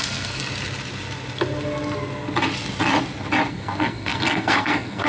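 Steel spoon scraping and stirring against the inside of an earthenware pot of rasam: a quiet start while thick mashed toor dal is poured in, then a run of short rasping scrapes from about halfway through.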